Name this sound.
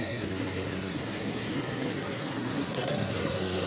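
harvester engine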